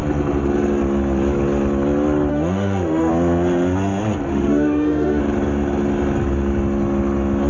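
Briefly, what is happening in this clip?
GasGas two-stroke enduro motorcycle engine running under load while being ridden. The revs climb and drop several times.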